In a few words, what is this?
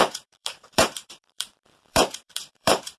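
airsoft pistol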